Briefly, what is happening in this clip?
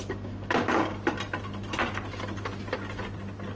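Metal frame clamp parts clattering and clicking as they are fitted around a glued mitred wooden frame.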